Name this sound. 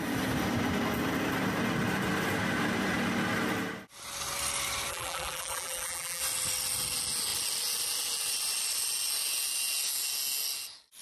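angle grinder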